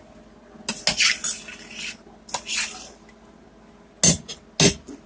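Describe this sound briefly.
Stainless steel saucepan and metal spoon clattering on a glass-top stove.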